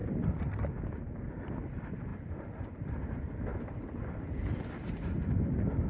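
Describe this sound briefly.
Wind buffeting the microphone over the rumble of knobby tyres rolling on a dirt forest trail, with irregular rattling and knocking from a Trek Top Fuel 8 full-suspension mountain bike riding over roots and rocks.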